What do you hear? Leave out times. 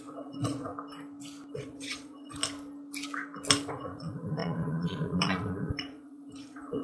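Silicone spatulas tossing shredded salad with chickpeas in a glass bowl: irregular ticks and clicks of the utensils against the glass and the vegetables, over a faint steady tone.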